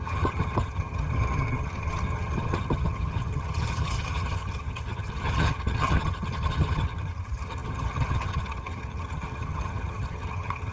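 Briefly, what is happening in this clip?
Mountain bike descending a gravel and dirt trail: wind rumbling over the camera microphone, tyres rolling on loose ground, and the bike rattling and knocking over bumps, with a faint steady whine underneath.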